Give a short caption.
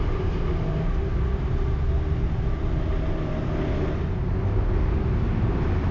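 Wind rumbling on a bicycle-mounted action camera's microphone while riding, over street traffic.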